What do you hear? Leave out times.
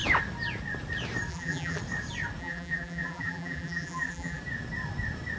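Hill partridge (puyuh gonggong) calling.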